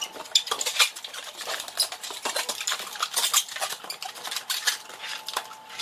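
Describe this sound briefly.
Latex modelling balloon being twisted and rubbed by hand while it is shaped into a balloon dog: a dense, irregular run of rubbery squeaks and creaks.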